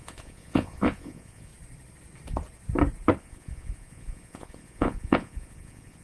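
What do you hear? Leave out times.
Deck of tarot cards being shuffled by hand.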